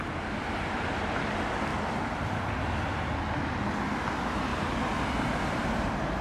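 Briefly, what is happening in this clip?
Road traffic: cars passing on a street, a continuous rumble of engines and tyres that swells and fades several times as vehicles go by.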